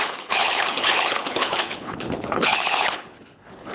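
Airsoft electric guns firing rapid full-auto bursts: a brief one at the start, a long burst lasting over a second and a half, and a shorter one near three seconds in. The firing then stops.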